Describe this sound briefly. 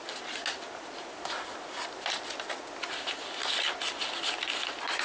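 Sheet of origami paper rustling and crinkling as hands fold and crease it.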